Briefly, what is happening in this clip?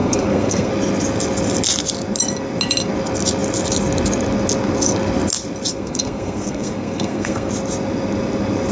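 Dry freeze-dried space-food takoyaki being broken and crumbled by hand, giving irregular crisp crackles and crunches, with crumbs ticking onto a ceramic plate.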